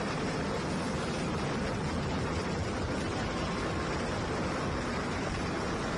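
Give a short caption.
Fireworks display: so many crackers and shells going off at once that they merge into a loud, steady roar.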